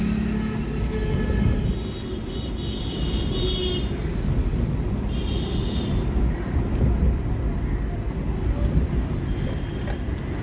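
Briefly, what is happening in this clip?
A car driving through city traffic, heard from inside the cabin.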